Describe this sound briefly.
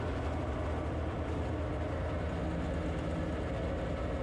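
County tractor's diesel engine running steadily under load while the Twose hedge trimmer's flail head spins and chops through hedge growth, a constant dense din with many small snaps and crackles from the cut branches. Heard from inside the tractor cab.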